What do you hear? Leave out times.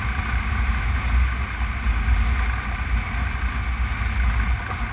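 Honda Transalp motorcycle riding a gravel track, with wind rushing over the camera.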